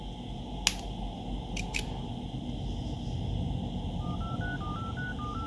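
Oppo Reno 3 smartphone dialer keypad beeping a quick run of touch-tone (DTMF) notes, about a dozen keys pressed in turn at roughly five a second, starting about four seconds in; each beep is a touch registered by the newly fitted screen. Before that, a sharp click about a second in and two more near two seconds.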